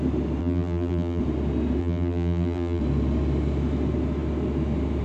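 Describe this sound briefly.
Komatsu PW118MR-8 wheeled excavator's diesel engine running steadily while the boom and arm are worked.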